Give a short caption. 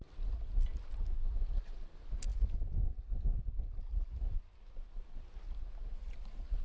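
Wind buffeting the microphone in uneven gusts aboard a small fishing boat.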